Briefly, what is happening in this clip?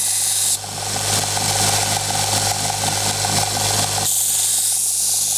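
Belt grinder running with a steady hum while a high-carbon steel knife blade, made from a reciprocating saw blade, is ground against the belt, giving a steady grinding hiss.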